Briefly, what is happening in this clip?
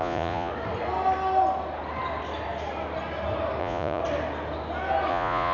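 Basketball game in a crowded gym: a ball dribbling on the hardwood court, with crowd chatter and shouts echoing in the hall.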